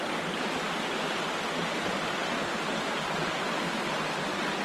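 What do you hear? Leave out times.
Small rocky brook rushing steadily over riffles and little cascades.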